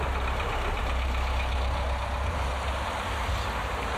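A double-decker bus's engine running as the bus passes close by, a deep steady drone over the noise of road traffic that eases off near the end.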